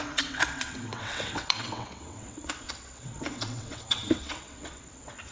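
Close-up eating sounds: chewing with irregular wet mouth clicks and lip smacks as cured pork and glass noodles are eaten.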